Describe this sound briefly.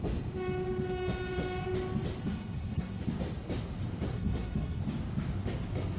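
Container freight train's wagons rolling past, a steady rumble with rapid clicking of wheels over rail joints.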